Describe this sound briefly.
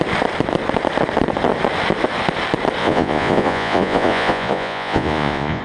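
Fireworks going off in a continuous barrage.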